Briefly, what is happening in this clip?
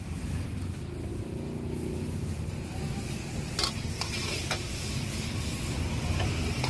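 Food frying in a large aluminium wok, sizzling.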